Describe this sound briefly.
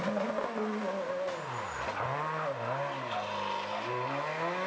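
Rally car engines run hard, one pass after another: the revs climb through the gears and drop sharply at each shift and on braking. The sound jumps abruptly from one car to the next several times.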